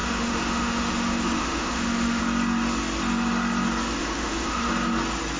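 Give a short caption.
Super Prolight 1000 CNC mill's spindle running while an end mill cuts the holding tabs off aluminium blocks under jog-wheel control.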